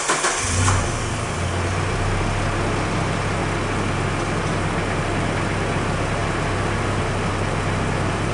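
Nissan KA24E 2.4-litre 12-valve four-cylinder engine idling steadily, with its newly fitted power steering belt and idler pulley turning.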